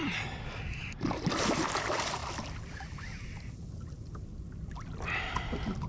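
Water splashing and sloshing against a plastic fishing kayak's hull in uneven bursts, over a steady low rumble of wind on the microphone.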